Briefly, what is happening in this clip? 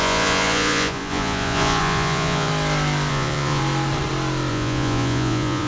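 Chevrolet Nova race car's V8 engine at racing speed, heard from inside the cockpit.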